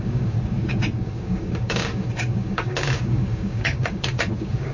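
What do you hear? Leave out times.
Small metal nuts and screws clinking against a 3D-printed plastic plate as it is taken apart by hand: a handful of scattered light clicks, several with a brief metallic ring, over a steady low hum.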